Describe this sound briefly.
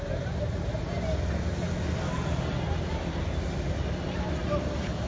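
Outdoor street ambience: a steady low rumble with faint, indistinct voices of people standing along the road.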